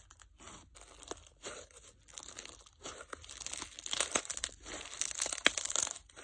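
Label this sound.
slime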